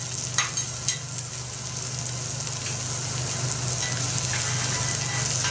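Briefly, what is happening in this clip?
Lobster pieces sizzling on a teppanyaki steel griddle, a steady frying sizzle with a low hum underneath.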